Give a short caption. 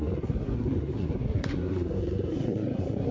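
Motorcycle engine running.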